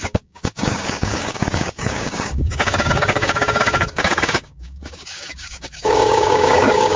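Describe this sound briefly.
Short, chopped-up bursts of workshop metalworking.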